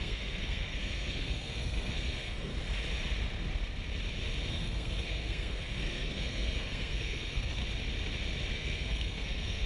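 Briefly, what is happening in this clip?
Steady wind rush buffeting a helmet-mounted GoPro's microphone on a motorcycle ridden at road speed, with a low rumble underneath.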